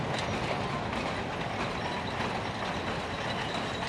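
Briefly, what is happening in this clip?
Passenger coaches of a train rolling across a steel truss bridge: a steady rumble of wheels on rail, with a regular clickety-clack as the wheels pass over rail joints.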